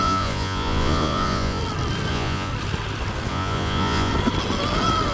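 Stark Varg electric dirt bike's motor whining, its pitch rising and falling in smooth swells as the throttle is worked, over a steady low rumble of wind and ground noise.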